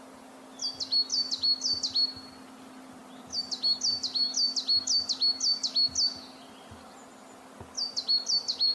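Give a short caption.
Coal tit singing.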